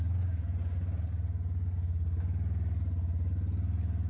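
Polaris RZR 1000 side-by-side's twin-cylinder engine running with a steady low drone and a fast throb as the machine drives a rocky dirt trail.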